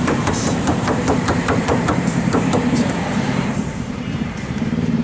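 Rapid, irregular clacking knocks, about four or five a second, over a steady low rumble; the knocks stop about three seconds in.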